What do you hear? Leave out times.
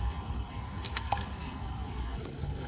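Knife scraping and slicing a raw Atlantic herring on a wooden board, with wet dripping sounds.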